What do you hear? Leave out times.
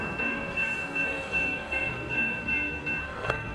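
Diesel locomotive's multi-chime air horn sounding the grade-crossing signal: a long blast, a short one and another long one.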